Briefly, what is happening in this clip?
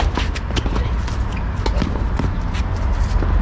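Tennis rally on an outdoor hard court: a string of sharp pops from racket strikes and ball bounces, with players' footsteps and shoe scuffs.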